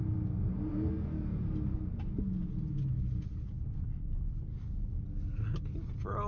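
Low rumble of a Dodge Charger Scat Pack's 6.4-litre HEMI V8 with road noise, heard inside the cabin as the car slows down from about 55 mph after a full-throttle run. Near the end a short voice exclamation rises and falls over it.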